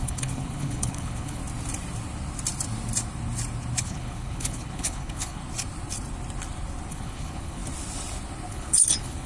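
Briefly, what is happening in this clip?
Small metallic clicks and clinks of bolts and nuts being fitted by hand to a new ball joint on a car's lower suspension arm.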